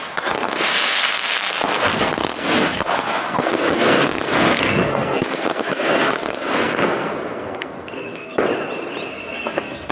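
Evolution Fireworks 'Skyline on Fire' firework going off, with a dense run of sharp cracks and crackling. Later, high whistles sweep up and then hold, several times from about eight seconds in.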